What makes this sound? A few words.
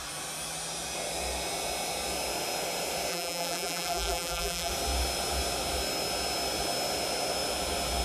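heat gun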